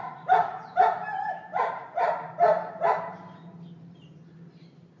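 A dog barking, about seven short barks in quick succession at roughly two a second, stopping a little after three seconds in.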